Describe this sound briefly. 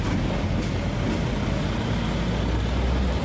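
A light truck's engine running as the truck pulls away close by and climbs a bend.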